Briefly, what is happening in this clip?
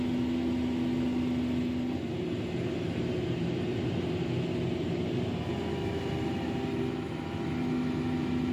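Diesel engine of a Hitachi crawler excavator running under load as its bucket pushes a truck.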